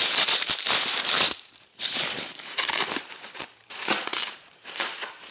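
Foam packing peanuts and plastic wrapping rustling and crinkling in a cardboard box as hands dig an item out, in repeated short bursts.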